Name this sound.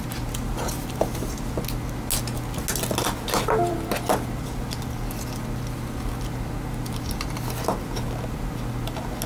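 handling noise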